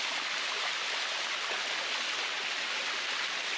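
Shallow waterfall cascading over mineral-crusted rock steps close by: a loud, steady rush of water.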